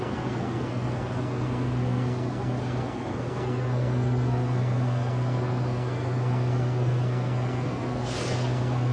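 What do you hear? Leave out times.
Red Line electric train standing at the platform with its doors open.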